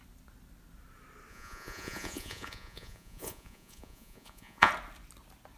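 Someone slurping a sip of ripe pu'erh tea from a small tasting cup, heard as a soft airy hiss that rises in pitch, followed by a few light clicks and a sharp knock about five seconds in.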